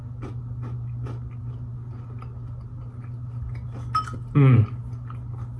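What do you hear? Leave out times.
A person biting into and chewing a crunchy caramel candy cluster with crispy cookie and brownie pieces.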